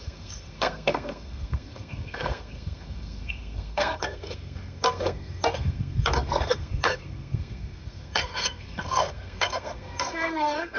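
Metal spatula scraping and clinking against a stainless steel wok while stir-frying squid and chopped vegetables, the strokes sparse at first and coming quickly from about four seconds in.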